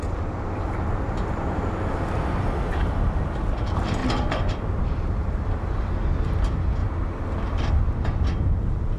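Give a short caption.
Hitachi 470 excavator's diesel engine running with a steady heavy rumble while its sorting grapple crushes and clatters through demolition debris.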